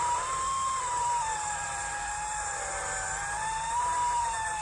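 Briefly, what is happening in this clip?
Brushless motors of a Diatone GT2-150 mini-quad whining in flight, the pitch swinging up and down with the throttle.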